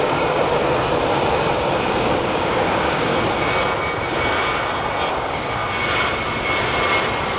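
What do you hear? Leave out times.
Airbus A321 airliner's CFM56 jet engines running as it rolls past on the ground after landing: a steady rushing noise with a faint high whine.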